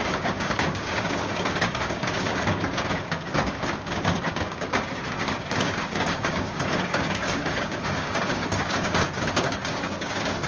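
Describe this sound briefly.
Hailstones from a violent monsoon storm pelting a gravel yard.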